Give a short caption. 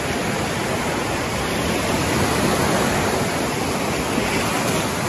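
Small waves breaking and washing up a sandy beach.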